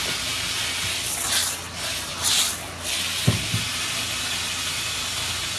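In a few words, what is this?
steam iron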